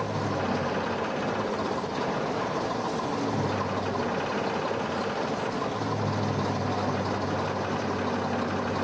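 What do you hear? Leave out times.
Heavy crane lorry's engine running steadily while it lifts a steam traction engine, with a low hum that rises and falls now and then.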